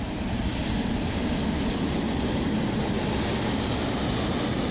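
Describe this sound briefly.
Freight train of tank wagons, hauled by an electric locomotive, rolling past at close range: a steady rumble and rattle of wheels on the track.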